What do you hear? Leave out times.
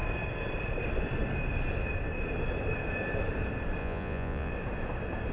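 Double-stack intermodal freight cars rolling slowly past, a steady low rumble of steel wheels on the rails.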